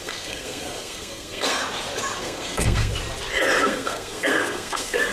Ram Auction, Shetland Marts, Shetland Islands, UK - Quiet rams in the auction ring
Before being auctioned off, the rams are all inspected for The Shetland Flock Book. This involves bringing all the rams into the show ring and assessing their breed characteristics, seeing how they stand, their confirmation, fleece quality, teeth etc. The rams are managed by a few crofters who herd them into the ring, and they sometimes butt the metal walls of that ring with their amazing horns.